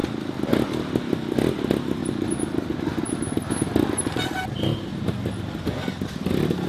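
Trials motorcycle engine running at low revs with an uneven throttle as the bike is ridden over boulders.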